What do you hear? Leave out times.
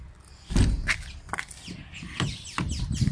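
A pickup canopy and the plastic pet carriers inside it being handled.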